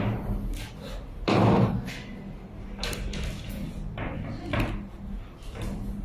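Handling noise from working a fiber optic cable by hand: one loud knock-like rustle about one and a half seconds in, then scattered soft clicks and rustles as the bared fibers are wiped with a tissue.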